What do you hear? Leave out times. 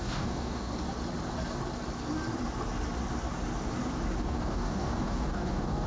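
Aquarium filter and aeration running.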